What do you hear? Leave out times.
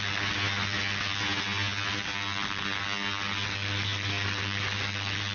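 Ultrasonic cleaner bath running with its tank full of water: a steady, even buzzing hum with a hiss over it.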